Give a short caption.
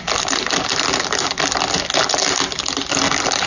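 Crinkly plastic Lay's chip bag being pulled open and handled: a dense, irregular run of crackles.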